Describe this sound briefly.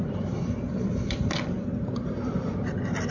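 Plastic model car parts handled on a cutting mat.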